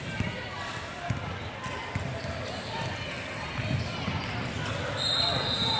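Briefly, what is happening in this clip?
Basketball bouncing on a hardwood gym floor during play, with echoing shouts and voices from players and spectators.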